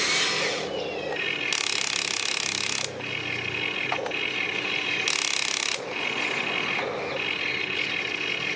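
Small electric motors and gearboxes of a remote-control tracked excavator whining as it drives its tracks over loose dirt. There are louder, harsher stretches about one and a half and five and a half seconds in.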